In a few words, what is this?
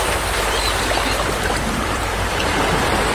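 noise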